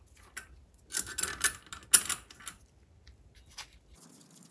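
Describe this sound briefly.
Small 5/8 nuts and washers clinking as they are spun off the outdrive bell housing's threaded studs by hand and set down, in about five short bursts of metallic clicks with quieter handling between.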